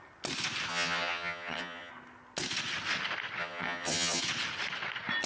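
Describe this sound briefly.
Suppressed shots from a .308 Win rifle fitted with an ASE Utra Dual762 suppressor, the semi-automatic H&K MR308.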